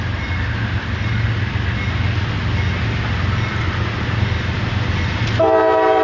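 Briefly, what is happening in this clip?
CSX diesel freight locomotive sounding its multi-chime horn in the grade-crossing signal of two long blasts, a short one and a final long one, over the steady low rumble of the approaching train.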